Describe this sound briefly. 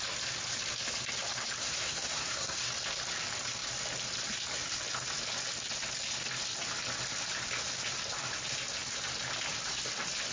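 Rain falling on a window: a steady hiss with many small drop taps scattered through it.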